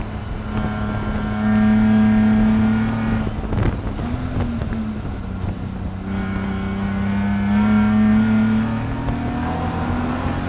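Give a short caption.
In-cabin sound of a BMW E46 race car's inline-six engine at full racing load, revving up through the gears and dropping in pitch several times on lifts and downshifts, with wind and road noise.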